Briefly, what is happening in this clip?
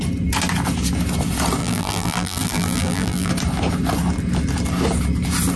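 Paper banknotes and a clear plastic binder pocket rustling and crinkling faintly as bills are slid into the pocket, with a few light clicks and taps from handling.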